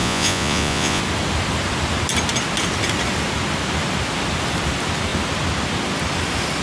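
Steady rush of a mountain stream cascading over rocks, with a few sharp clicks from the campfire and the metal pot set beside it, the loudest about half a second in.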